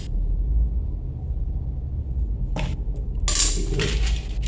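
Stiff PVC-insulated wires rustling and scraping as they are bent and handled at a wall socket box. There is a faint rustle near the three-second mark and a louder scrape about half a second later, over a low steady hum.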